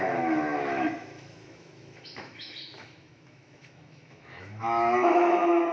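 Cattle mooing: two long moos, the first ending about half a second in, the second starting about four and a half seconds in and lasting about a second and a half.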